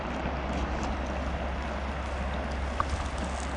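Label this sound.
stream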